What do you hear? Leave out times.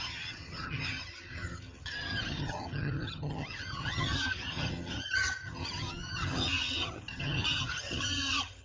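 A sounder of feral hogs penned in a corral trap, grunting low and squealing often, heard through a trap camera's microphone.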